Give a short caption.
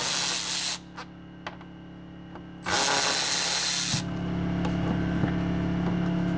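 Power tools working on a Jeep's fender bodywork.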